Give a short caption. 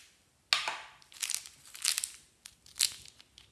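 Clear plastic packet crinkling and rustling in several bouts as it is handled and opened, with quiet gaps between.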